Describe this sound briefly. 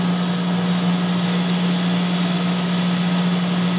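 Steady, loud drone of running oil-fired boiler-room machinery (1966 Cleaver Brooks boiler plant), dominated by a strong low hum that does not change.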